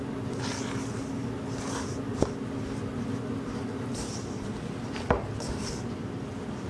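Flour dough being mixed and rubbed by gloved hands in a stainless steel bowl: repeated short scraping, rustling strokes, with two sharp knocks against the bowl, about two and a half seconds in and near the end. A steady low hum runs underneath.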